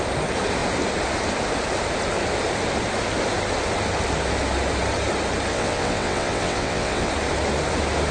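Steady rushing of the river Wupper flowing through the valley below the bridge. A low rumble starts to come in near the end.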